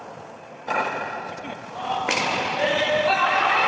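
A sharp knock, a cricket bat hitting the ball, ringing in the large empty steel cargo hold. From about two seconds in, players shout.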